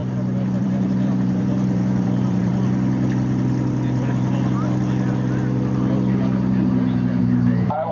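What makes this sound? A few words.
car engine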